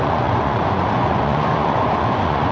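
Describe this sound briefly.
Passenger train running at speed across a steel truss bridge, heard from an open carriage window: a loud, steady rush of wheels on the rails and passing air, with no breaks.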